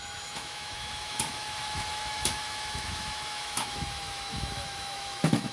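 Loudspeakers driven by a power amplifier putting out a steady whistling tone over a rushing hiss, with scattered low thumps and a few sharp clicks. The loudest is a thump about five and a half seconds in.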